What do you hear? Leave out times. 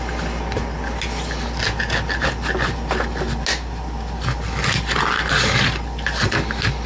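Plastic spatulas tapping, chopping and scraping a freezing cream-and-cheese mixture on the chilled metal plate of a home ice-pan maker, in irregular clicks and scrapes.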